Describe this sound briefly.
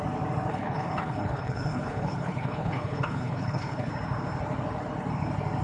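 Steady drone of running machinery with a faint whine on top, and a few light metallic clicks as a wrench turns a three-jaw gear puller's screw.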